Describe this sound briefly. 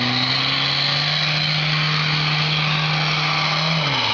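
1990 Volkswagen Jetta's 1.6 diesel engine revved hard and held at high revs while the wheels spin and slide on snow, over a steady hiss.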